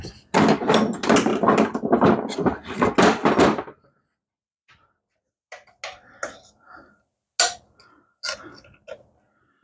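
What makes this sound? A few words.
tools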